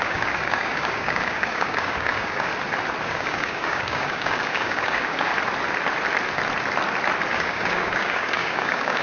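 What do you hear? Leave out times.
A large audience applauding steadily, a dense, even clapping that does not let up.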